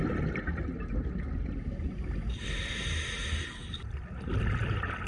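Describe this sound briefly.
Scuba regulator breathing underwater.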